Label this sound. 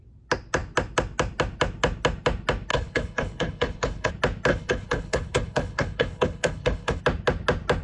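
hammer and punch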